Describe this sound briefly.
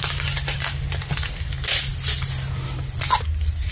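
Plastic film pulled off a roll.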